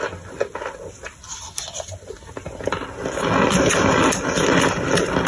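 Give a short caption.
A plastic spoon scraping through and crushing chunks of toasted starch in a plastic tub: a dense crunching and crackling.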